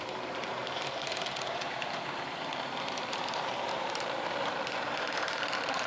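HO scale model of a GE U10B diesel locomotive running along the track: the hum of its small electric motor and the light clicking of its wheels on the rails, growing a little louder as it passes close by.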